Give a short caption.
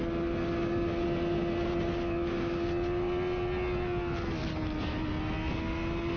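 Yamaha R6's 600 cc inline-four engine running at high, steady revs on track.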